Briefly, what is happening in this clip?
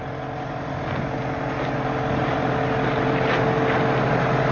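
Engine-driven thresher running steadily with a constant hum while dried Job's tears plants are fed into it by hand.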